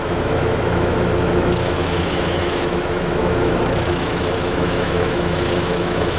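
Double-ended drum sander running with a steady hum while a hickory axe handle is pressed to its spinning abrasive sleeve to round it over. The hiss of sanding on wood comes in about two seconds in, drops out for about a second, then returns as the handle is rotated and given another pass.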